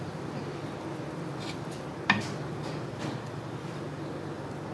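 Wooden spoon gently turning cooked biryani rice in a metal pot: soft shuffling of rice, with one sharp knock of the spoon against the pot a little over two seconds in.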